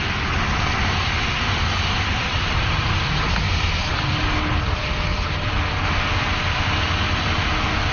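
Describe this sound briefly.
Sport motorcycle cruising at highway speed: steady wind rush on the microphone over the engine, whose note holds and shifts only slowly.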